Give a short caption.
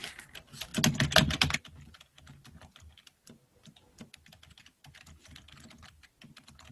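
Typing on a computer keyboard.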